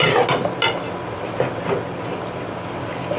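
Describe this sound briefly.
A metal spatula clinks and scrapes against an aluminium pot as chicken is stirred in frying masala.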